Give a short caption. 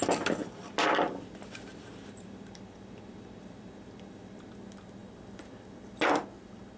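Red-handled wire crimping pliers handled and closed on crimp connectors joining a drill's battery leads.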